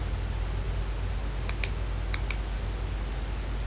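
Light taps on a smartphone screen: two quick pairs of faint clicks, the first less than two seconds in and the second about half a second later, over low room tone.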